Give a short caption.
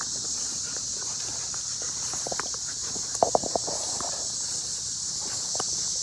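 A steady, high insect chorus.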